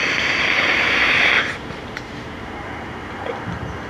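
Long draw on a Drop Solo rebuildable dripping atomizer: a steady hiss of air with the fused Clapton coil sizzling, which cuts off about one and a half seconds in.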